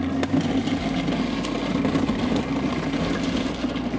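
Breville Sous Chef 16 Pro food processor motor running steadily as its adjustable slicing disc cuts chunks of cheese, with a few sharp clicks of pieces hitting the bowl. The motor cuts off near the end.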